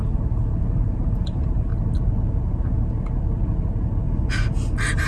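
Steady low rumble of a car's interior, with a few faint ticks. About four seconds in, a short run of noisy sucking through a drinking straw from a thick blended frappuccino.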